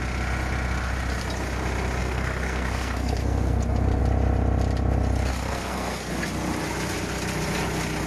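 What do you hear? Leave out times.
Farmi Profi CH27 wood chipper running off its FiatAgri 115-90 tractor, a steady loud machine drone while branches go through the feed rollers.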